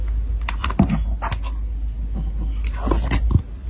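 Slime being played with: a handful of sharp, irregular clicks and pops from a purple clear slime worked over a white fluffy slime, over a low steady hum.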